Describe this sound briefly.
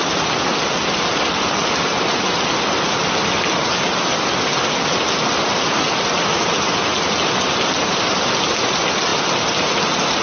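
Steady, even hiss like falling rain, unchanged throughout, laid as a sound bed under the video rather than coming from the gloves.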